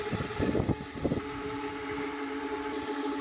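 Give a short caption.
Union Pacific 4014 steam locomotive's whistle sounding for a grade crossing: two long blasts of a chord of several tones.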